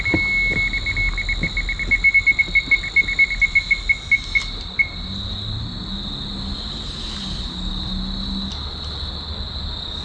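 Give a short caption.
Carp bite alarm beeping rapidly as a fish takes line.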